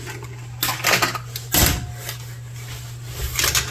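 Small clicks and taps of picture wire and hand tools being handled on a workbench, with one sharp click a little before two seconds in and a few lighter ones near the end, over a low steady hum.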